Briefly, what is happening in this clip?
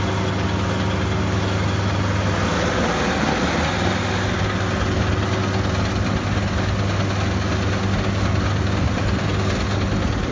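Vermeer SC602 stump grinder's engine running steadily and loudly, a continuous even drone.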